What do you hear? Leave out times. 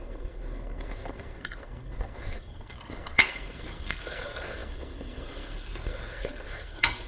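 Close-up eating sounds: chewing noodles.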